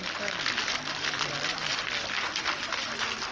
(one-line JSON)
{"title": "Łazienki Królewskie, Warszawa, Pologne - Fontanna Pałac na Wodzie", "date": "2013-08-18 18:26:00", "description": "Fontanna Pałac na Wodzie w Łazienki Królewskie, Warszawa", "latitude": "52.21", "longitude": "21.04", "altitude": "87", "timezone": "Europe/Warsaw"}